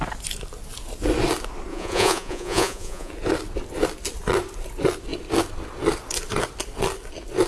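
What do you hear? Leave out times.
Close-up crunching and chewing of frozen green-coated ice chunks.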